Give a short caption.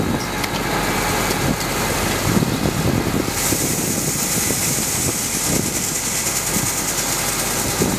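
Engine and belt conveyor of a truck-mounted aluminium seed and fertilizer tender running steadily, the sound changing abruptly several times.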